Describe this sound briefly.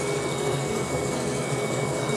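Enstrom 480B helicopter's turboshaft engine and rotor, heard from inside the cabin, running steadily with a whine that creeps slowly upward in pitch.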